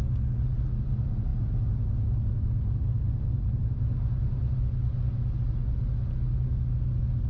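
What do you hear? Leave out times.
Car driving on a wet road in the rain, heard from inside the cabin: a steady low rumble of engine and tyres under a fainter hiss of rain and water.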